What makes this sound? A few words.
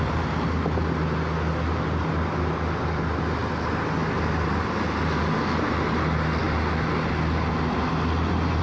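tank engine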